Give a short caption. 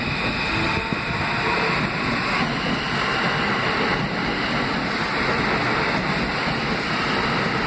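R160B subway train with Alstom propulsion accelerating out of the station past the platform.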